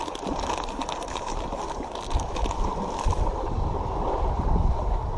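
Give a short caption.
Wind buffeting the microphone in uneven gusts, over small waves lapping and gurgling against a rocky shore.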